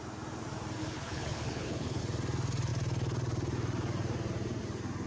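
A small engine running as it passes, growing louder to a peak about three seconds in and then fading.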